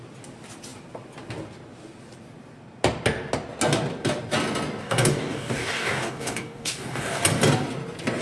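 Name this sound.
baking tray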